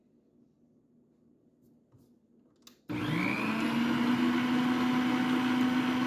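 Frigidaire stand mixer switched on after a small click about three seconds in: its motor spins up with a short rising whine, then runs at a steady speed, beating eggs into butter batter in a steel bowl.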